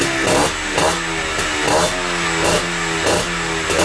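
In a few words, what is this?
motorcycle engine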